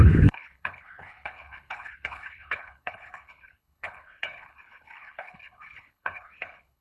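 Spoon stirring thick curd into a ground leaf paste in a stainless steel bowl: soft, irregular scrapes and clicks of the spoon against the steel, about two a second. A steady background hiss cuts off abruptly under half a second in.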